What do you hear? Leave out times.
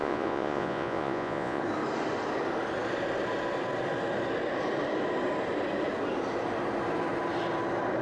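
Steady mechanical din of radio-controlled model construction machines at work, with faint steady whines from their small electric motors and gearboxes over a dense running noise.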